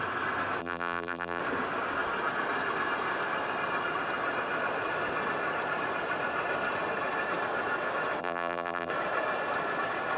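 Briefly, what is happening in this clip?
Steady mechanical running noise at an even level, with no breaks or separate events.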